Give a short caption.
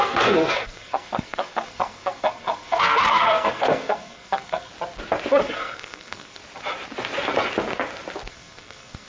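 A hen clucking and squawking.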